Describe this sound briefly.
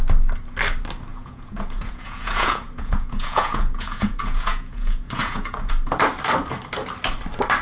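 Plastic shrink-wrap and hockey card pack wrappers crinkling and tearing in irregular rustles as the card boxes are unwrapped and the packs handled.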